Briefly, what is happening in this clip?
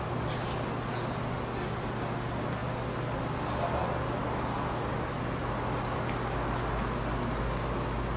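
Steady hiss and low electrical hum of the court's ambient sound.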